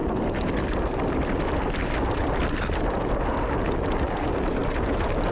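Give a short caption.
Wind rushing over the microphone of a handlebar-mounted camera, with the rumble of a mountain bike rolling over a gravel track.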